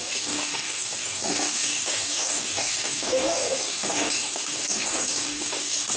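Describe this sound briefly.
Chicken pieces sizzling as they fry in a wok, with a metal spatula stirring and scraping against the pan in frequent clinks and scrapes.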